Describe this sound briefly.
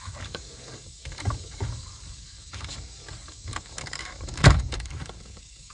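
Scattered sharp plastic clicks and knocks of Cadillac STS center-stack dash trim being pried at and handled around the radio.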